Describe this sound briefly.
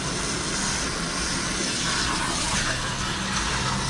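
Steady hiss and splash of a hose jet spraying hot water onto a produce case's evaporator coil and drain pan, flushing out the slime that plugs the drain.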